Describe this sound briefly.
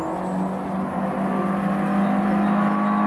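Small hatchback historic competition car racing uphill, its engine held at high revs and slowly rising in pitch as it approaches.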